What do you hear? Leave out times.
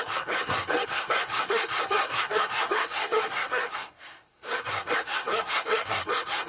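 Handsaw cutting through an old wooden board in quick, even back-and-forth strokes.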